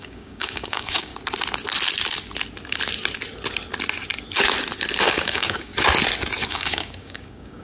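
Foil wrapper of a trading card pack being crinkled and torn open by hand: a dense crackling that starts about a second in and stops shortly before the end, with two sharper, louder rips partway through.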